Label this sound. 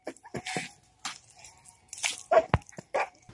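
baby laughter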